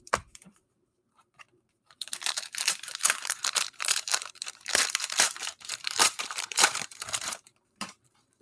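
Crinkling and tearing of the cellophane wrapping on trading-card cello packs as they are handled and stacked. It starts with a few light clicks, picks up into a dense crackle about two seconds in for roughly five seconds, then stops.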